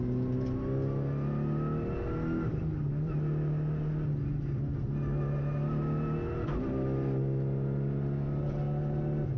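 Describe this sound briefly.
Renault Clio Rally5's 1.0-litre three-cylinder turbo engine, heard from inside the cabin at stage pace, revving hard. Its pitch climbs under acceleration and drops again and again at gear changes and braking.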